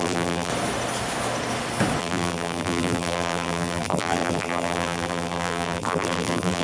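Bowling alley din: a steady rumble of balls rolling and pinsetter machinery, with a short clatter at the start and louder crashes of bowling pins about three and a half seconds in and again about five and a half seconds in.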